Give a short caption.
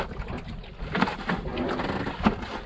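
Kitchen knife chopping through a chili pepper and tomatoes onto a plastic cutting board: a handful of sharp, irregular taps, over a steady low rumble.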